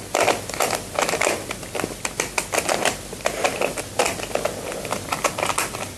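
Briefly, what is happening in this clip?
A 3x3 Rubik's cube being scrambled by hand: its plastic layers turning with quick, irregular clicks and clacks.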